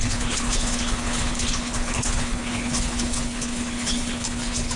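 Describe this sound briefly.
Typing on a computer keyboard.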